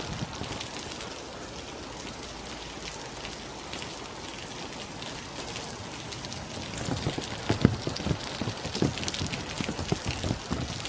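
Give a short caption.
Steady rain falling, an even hiss made up of many single drops striking a surface.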